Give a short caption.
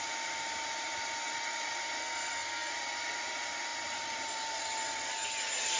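Carpet extractor running: a steady motor whine over an even rushing hiss of suction.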